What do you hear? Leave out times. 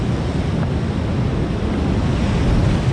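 Loud, steady rush of whitewater rapids heard from inside a kayak running a steep creek.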